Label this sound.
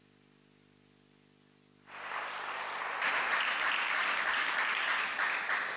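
applause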